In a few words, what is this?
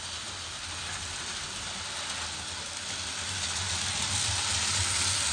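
model train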